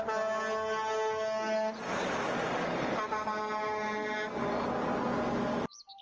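Semi-truck air horn sounding twice, each blast about a second and a half long, over steady truck engine and road noise. The sound cuts off suddenly near the end.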